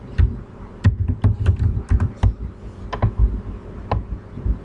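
Typing on a computer keyboard: irregular keystrokes, a few a second, each a sharp click with a dull thud.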